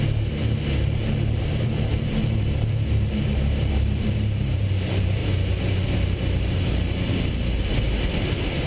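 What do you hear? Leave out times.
Twin engines of a Piper Seneca II heard inside the cockpit during a touch-and-go.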